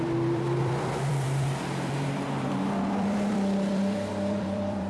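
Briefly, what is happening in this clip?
Porsche 991 GT3 RS flat-six accelerating hard, its engine note climbing in pitch gear after gear.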